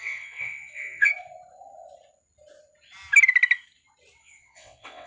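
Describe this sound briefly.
Female yellow-vented bulbul (trucukan) calling to a male. It gives a soft run of quick repeated notes.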